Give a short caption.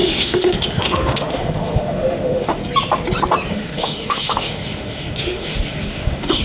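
A young rooster pecking and rummaging with its head inside a clay pot: a dense run of short scratchy pecks and rustles, with a few clucks.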